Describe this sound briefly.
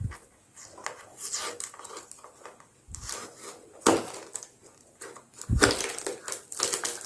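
Hands handling a cardboard retail box: irregular rustling and scraping of the cardboard, with a paper seal sticker being picked at and peeled off. Several thumps as the box is set down and turned.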